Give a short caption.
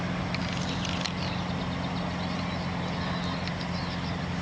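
A steady low engine hum.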